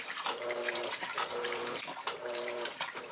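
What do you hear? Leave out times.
Electrolux Premium Care LWI13 washing machine in its first rinse.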